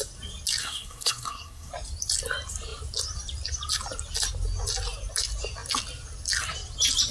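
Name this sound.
eating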